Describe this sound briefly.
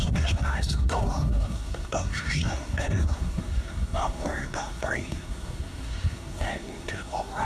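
A man talking in a whisper.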